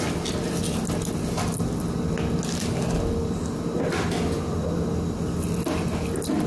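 Fresh lime halves squeezed by hand into a wooden mortar of dipping sauce: soft squelches and juice dripping, a few at a time, over a faint steady hum.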